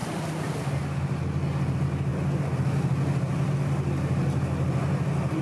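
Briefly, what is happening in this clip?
Queen Emeraldas water bus under way: its engines give a steady low drone under the rush of wind and churning water.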